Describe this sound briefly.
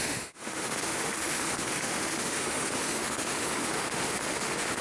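Heavy steady rain hissing on flooded streets and wet ground.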